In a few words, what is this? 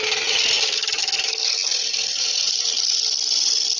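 wood lathe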